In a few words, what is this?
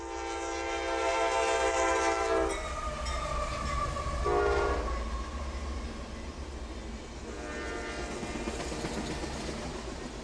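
freight train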